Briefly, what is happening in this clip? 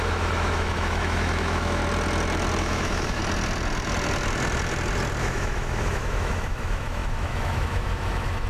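Diesel engines of a procession of Massey Ferguson tractors running at low revs as they drive slowly past one after another, a steady low engine drone.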